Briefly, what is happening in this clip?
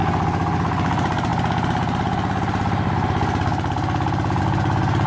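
A motor running steadily at an even pace for a mini toy tractor, with a fast regular pulsing and no change in speed.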